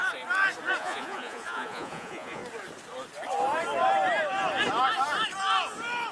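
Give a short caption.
Indistinct, overlapping shouts of several men's voices, rugby players and sideline supporters calling during play.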